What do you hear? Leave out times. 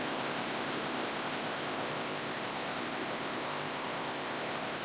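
A waterfall: white water rushing steadily down a steep rocky cascade.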